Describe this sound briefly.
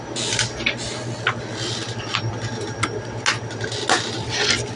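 Handling noise: scattered light clicks and rustles of a plastic 4K Blu-ray disc case being closed and handled.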